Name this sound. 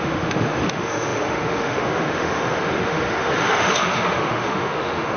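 car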